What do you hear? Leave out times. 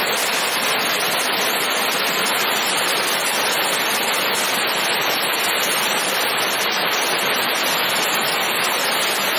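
Small stepped waterfall cascading over rock ledges into a pool: a steady, unbroken rush of falling water.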